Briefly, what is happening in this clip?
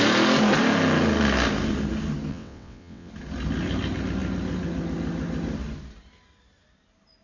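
A 1997 Jeep Grand Cherokee V8 running with its muffler removed, leaving only the catalytic converter in the exhaust. The engine is blipped again and again: each rev rises and falls back.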